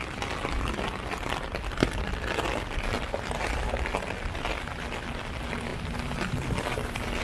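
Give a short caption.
Rain pattering on an umbrella, a dense steady crackle of drops.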